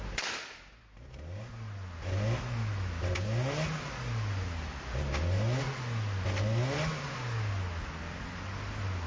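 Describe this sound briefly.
Suzuki SJ413's 1.3-litre four-cylinder engine revved in quick blips over and over, its note climbing and dropping, heard at the tailpipe. A few sharp cracks come from the exhaust, four of them spread across the clip. The owner thinks the engine is running a bit rich.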